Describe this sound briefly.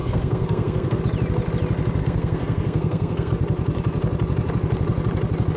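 A vehicle engine running steadily with an even, fast low pulsing and no change in pace.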